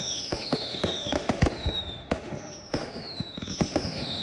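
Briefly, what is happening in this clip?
Fireworks display: a rapid barrage of whistles, each falling in pitch, over a dense string of sharp bangs.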